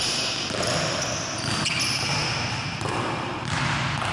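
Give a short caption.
A basketball bouncing and striking on an indoor court, with sneakers squeaking in short high chirps on the floor as players cut and jump, echoing in a large sports hall.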